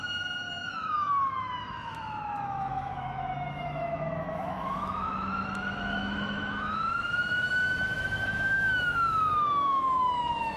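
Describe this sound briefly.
Fire truck sirens wailing: repeated rising and falling wails, each climbing quickly and sliding down slowly, with two sirens often overlapping. A low engine rumble runs underneath.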